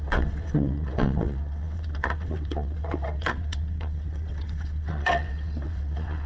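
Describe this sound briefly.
Scattered clicks, knocks and clunks of a driver climbing out of a race car's cockpit, over a steady low hum.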